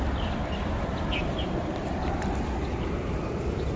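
Several short bird chirps over a steady low rumble.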